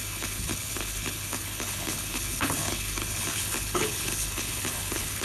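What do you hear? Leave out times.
Spirit box (ITC Research Device radio) sweeping the AM band downward: a steady hum and hiss with faint rapid ticking as it steps from station to station, broken by a few brief blips of broadcast sound.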